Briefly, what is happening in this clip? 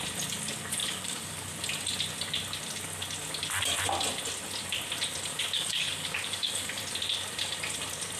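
Corn fritters crackling and sizzling as they fry in hot oil in a wok, while a metal spatula works them in the pan.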